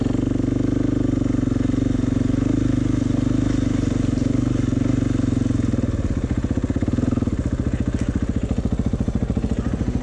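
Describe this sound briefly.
Dirt bike engine running at a low, steady idle.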